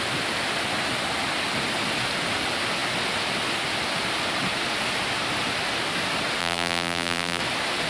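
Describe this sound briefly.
Waterfall cascading down a broad sloping rock face: a steady, unbroken rush of water.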